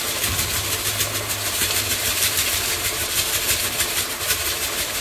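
Pot of green beans with tomatoes simmering on the stove, a steady crackling hiss with a low hum underneath.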